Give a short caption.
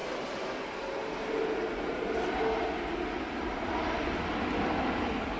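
Airbus A330-300 jet airliner landing: a steady jet roar with a faint whine that falls in pitch as it passes.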